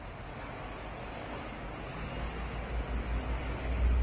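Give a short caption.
Wind buffeting the microphone.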